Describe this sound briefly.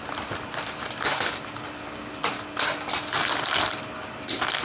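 Plastic courier mailer bag crinkling and crackling as it is handled and torn open, in irregular sharp crackles and clicks with short quieter gaps.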